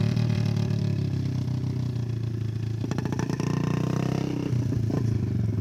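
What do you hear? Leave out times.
Small Honda kids' dirt bike engine revving.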